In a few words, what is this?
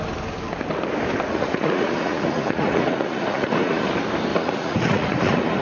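fire engine siren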